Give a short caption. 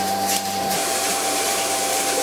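Milking-parlour milking machine running: a steady vacuum hiss and hum as milk and air rush into the glass recorder jars.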